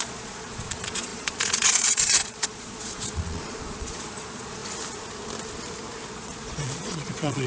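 Honeybees humming steadily around an opened hive. A short burst of clicks and scraping about one and a half seconds in is the loudest sound.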